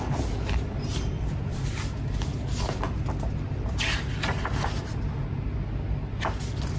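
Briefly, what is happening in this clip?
Stiff paper and cardboard rustling, sliding and flapping as gloved hands handle a box's paper inserts, card and folded booklets, with scattered light clicks and taps, over a steady low hum.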